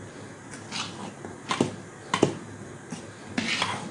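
Metal spoon stirring thick, risen idli batter in a metal bowl: wet squelching with a few sharp clicks of the spoon against the bowl, and a longer scraping swish near the end.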